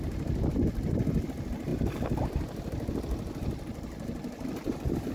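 Fishing boat's outboard motor idling at trolling speed, a low uneven rumble.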